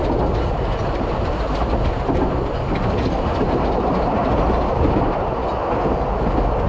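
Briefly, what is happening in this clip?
Narrow-gauge railway carriage running along the track: a steady rumble and clatter of wheels on rails, heard from an open-sided carriage.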